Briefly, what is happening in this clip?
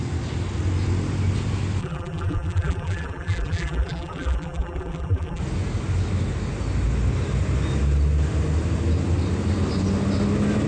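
Low, steady rumble of a diesel train approaching from a distance.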